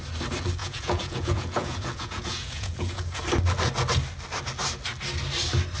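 Scotch-Brite sponge scrubbing a wet, foamy bathtub drain stopper: a rubbing, rasping scrub in quick, irregular back-and-forth strokes, with soft low bumps from the hand and sponge.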